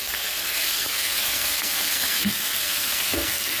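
Water poured into a hot oiled skillet of pan-roasted potato wedges, hitting the oil and sizzling steadily and loudly. This is the splash of water that steams the potatoes through.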